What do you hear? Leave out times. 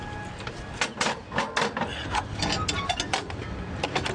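Irregular clattering and knocking of kitchen work, with utensils and dishes handled over a steady low hum.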